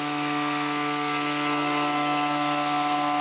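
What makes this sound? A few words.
power tool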